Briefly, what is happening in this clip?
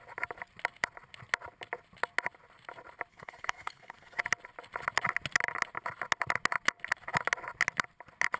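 Mountain bike rolling fast down a bumpy dirt singletrack: a constant, irregular rattle and clatter of the bike and its gear jolting over the rough ground, over the steady noise of the tyres on dirt.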